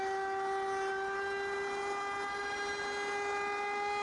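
Table-mounted router with a 3/8-inch roundover bit running at speed with a steady high whine while the edge of an oak board is fed past the bit.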